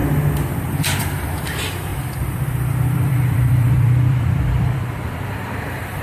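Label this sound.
vehicle engine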